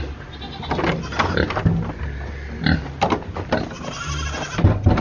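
A small goat moving around on wood-chip ground, with scattered crunches and knocks and a loud knock near the end. A faint, high animal call comes about three and a half seconds in.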